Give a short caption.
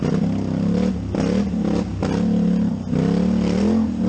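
Polaris Scrambler ATV's parallel-twin engine revving up and down continually under hard acceleration and throttle changes, ridden fast over a rough dirt race trail, with frequent knocks and clatter from the quad over the bumps.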